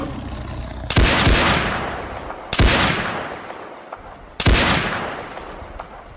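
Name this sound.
rifle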